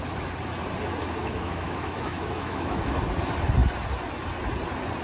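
Water-slide outlets gushing water into a pool, a steady rushing noise with a strong low rumble; a child splashes down into the pool a little before three and a half seconds in.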